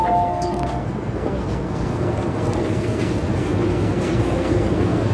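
A two-tone chime (a high note, then a lower one) sounds once inside an MTR M-Train metro car as the doors stand open. The train's steady low rumble and hum follow.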